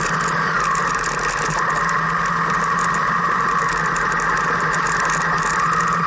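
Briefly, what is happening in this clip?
Car heard from inside the cabin while driving along a gravel and dirt track: steady engine and road noise, with tyres ticking and crunching over loose stones.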